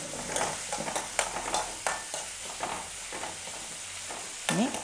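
Chopped onion, green chillies, carrot and curry leaves sizzling in hot oil in a metal kadai while a steel spoon stirs and scrapes them, with a steady sizzle and irregular clinks of the spoon against the pan as the vegetables are sautéed.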